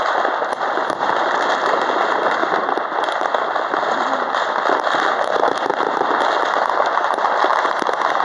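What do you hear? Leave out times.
Many fireworks and firecrackers going off at once, a dense, unbroken crackle of small pops and bangs with no pauses.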